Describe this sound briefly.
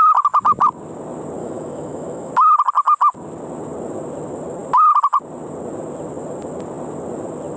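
Zebra dove (perkutut) calls played as a lure: short, rapid, trilling coos, the 'ngerot' challenge call that draws wild doves in to fight.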